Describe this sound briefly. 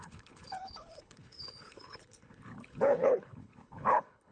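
Dogs barking at approaching coyotes, in single sharp barks.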